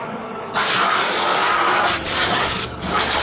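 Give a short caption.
Metal lathe turning a brake disc: a steady hum with several fixed tones that slowly fades as the spindle coasts down.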